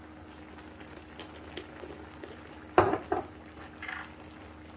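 White bean and carrot stew simmering and sizzling in a frying pan. About three seconds in come two sharp knocks in quick succession, with a softer one about a second later.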